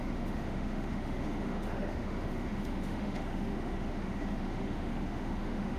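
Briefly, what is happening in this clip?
Cabin noise inside a Scania natural-gas articulated city bus: a steady low engine drone with a constant hum.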